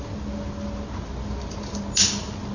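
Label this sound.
strap buckle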